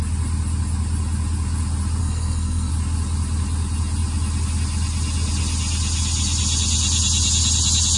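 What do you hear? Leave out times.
Vehicle engine running steadily with an even low hum.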